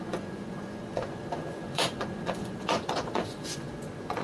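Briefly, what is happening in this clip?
Irregular small plastic clicks, taps and rattles as the clips and fasteners of a 2014 BMW X3's front wheel-arch liner are worked loose by hand.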